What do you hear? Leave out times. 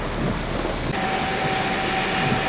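Heavy rain with vehicles driving through deep standing water on the road. Each pass is a slow swell of tyre spray and splashing that rises and fades over the steady hiss of the rain.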